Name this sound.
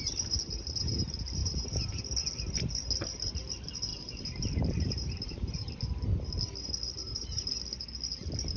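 insect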